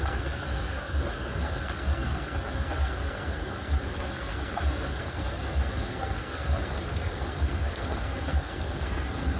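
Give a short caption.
Chicken soup boiling hard in a stainless steel stockpot: a steady low bubbling with occasional faint ticks.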